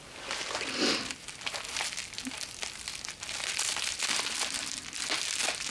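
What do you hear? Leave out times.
Plastic packaging crinkling and tearing as a parcel is unwrapped by hand.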